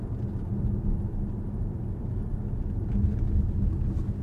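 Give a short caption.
Steady low road and tyre rumble inside the cabin of a 2023 Opel Grandland GSe plug-in hybrid driving through town at low speed.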